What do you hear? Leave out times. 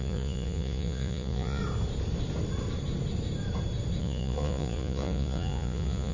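A few faint, short bird chirps and a soft click spread over steady low outdoor background noise.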